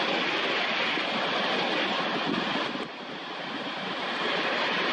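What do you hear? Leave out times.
Jet airliner landing: the two turbofan engines of an Embraer E-Jet give a steady rushing noise.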